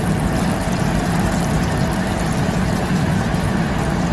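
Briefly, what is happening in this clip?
Pot of mung bean and jackfruit soup boiling on the stove.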